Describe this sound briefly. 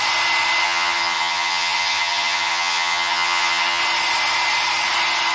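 Nova foldable hair dryer running: a loud, steady rush of air with a thin, high motor whine.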